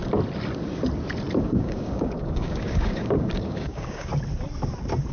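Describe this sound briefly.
Water sloshing and lapping against a fishing kayak's hull, with wind on the microphone and a few brief knocks.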